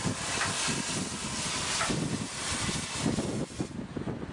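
Floridsdorf-built steam locomotive 16.27 running past at speed on a post-restoration test run: rhythmic low pulsing from the engine with a strong hiss over it, the hiss dropping away about three and a half seconds in as the locomotive goes by.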